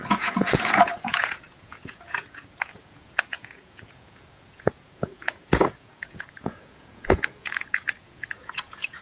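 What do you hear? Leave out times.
Stiff cured fibreglass-and-epoxy parts handled with a gloved hand.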